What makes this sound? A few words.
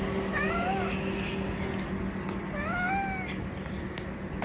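cat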